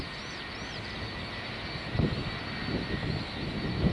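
Boeing 757-200's twin jet engines running at low power as the airliner rolls on the runway: a steady rumble with a faint, steady high whine, and uneven low surges.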